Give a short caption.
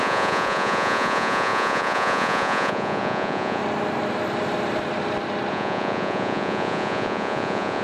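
The engine of a large Hyster forklift, the kind that carries the shuttle main engine installer, running steadily, with a dense mechanical hum and several held tones.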